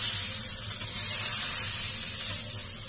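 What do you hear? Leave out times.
Butter sizzling as it melts in a hot nonstick frying pan, a steady hiss.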